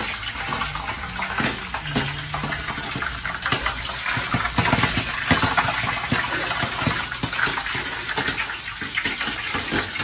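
Popcorn popping in a lidded pot on a stovetop: a steady sizzle of hot oil with many irregular pops.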